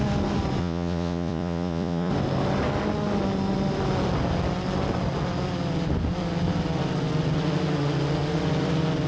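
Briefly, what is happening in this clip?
Drone's electric motors and propellers humming steadily right at the camera.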